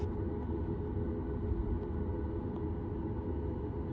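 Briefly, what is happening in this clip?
Jet airliner's cabin noise on the ground: a steady, even rumble from the engines at idle with a few steady hums above it.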